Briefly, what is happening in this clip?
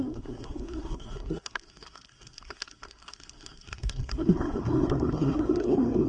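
Underwater sound picked up by a submerged camera.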